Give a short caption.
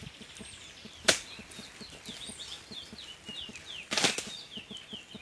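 Small birds chirping faintly in quick, repeated short calls, broken by four sharp knocks.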